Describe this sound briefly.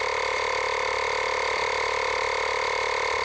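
Makita cordless tire inflator's compressor running steadily while pumping up a tire deflated to 15 PSI.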